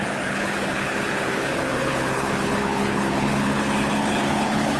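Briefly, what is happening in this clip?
Mercedes-Benz Axor tractor-trailer hauling precast concrete up a steep hill, its diesel engine running steadily under heavy load.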